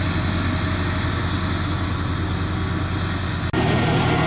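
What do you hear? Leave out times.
Diesel engine of a Kubota DC-70 rice combine harvester running steadily under way.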